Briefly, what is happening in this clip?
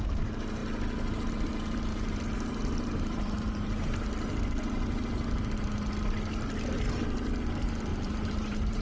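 Boat motor running steadily at trolling speed, a constant hum.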